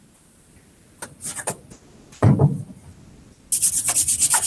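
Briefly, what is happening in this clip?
Handling noise at a desk: scattered knocks, clunks and clatter as objects are moved about.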